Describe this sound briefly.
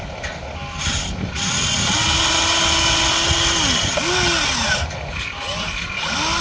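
Small electric motors of a Huina radio-controlled excavator whining in about a dozen short runs as the boom, arm and bucket move. Each run rises in pitch, holds and drops away. A steady low rumble sits underneath.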